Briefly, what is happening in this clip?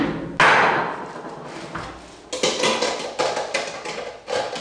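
A hard thump as a plastic battery pack is set down on a worktable.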